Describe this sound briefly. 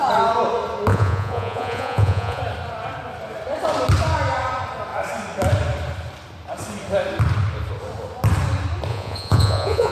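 A basketball bouncing repeatedly on the court during half-court play, with players' voices calling out in the background.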